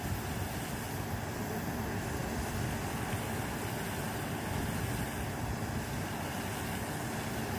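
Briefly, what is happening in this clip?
Engine-driven machinery at a tube well running steadily, a dense constant mechanical noise.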